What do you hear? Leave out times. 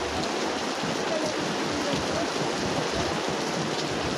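Steady heavy rain, a dense even hiss that holds at one level throughout.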